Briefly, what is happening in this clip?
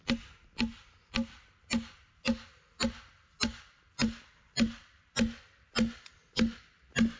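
Steady, even blows driving an axe into a log along its crack to split it into boards.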